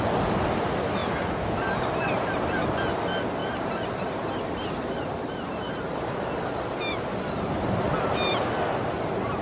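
Beach ambience: a steady wash of ocean surf with many short bird calls scattered through it.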